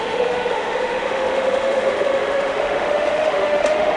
KRTC (Subway) Arena - Main Station
2009, Oct, 20th. On the Path from Arena to Main staion, Red Line